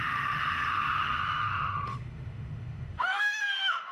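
A woman's long, high scream, held steadily and cutting off about two seconds in. Near the end a young child's wailing cry starts, rising and falling in pitch.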